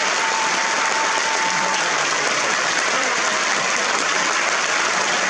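Theatre audience applauding: dense, steady clapping from a large crowd.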